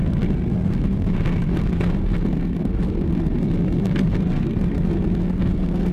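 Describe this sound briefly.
Loud, steady rumble of a handlebar-mounted camera on a moving mountain bike, picking up vibration through an uncushioned mount along with wind, with a constant low hum. Several sharp knocks break through as the bike jolts over bumps in the trail.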